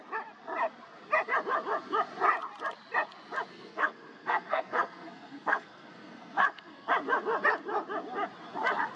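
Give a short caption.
Several dogs barking.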